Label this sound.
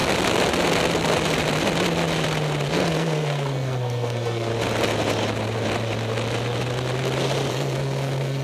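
race car engine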